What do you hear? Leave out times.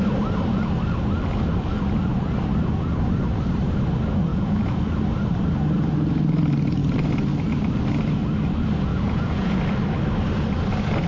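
Motorcycle engine running under way with wind noise over the microphone. An emergency siren sounds with it.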